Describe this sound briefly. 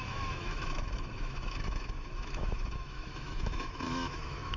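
Motocross bike engine revving hard and easing off through a lap, its pitch climbing and dropping again and again as the rider opens and closes the throttle and shifts gears.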